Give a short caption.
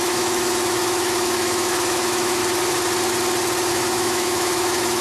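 Sugar-coating machine running with a steady mechanical hum, under the hiss of compressed air driving the spray gun's nozzle as it atomizes coating liquid into the pan.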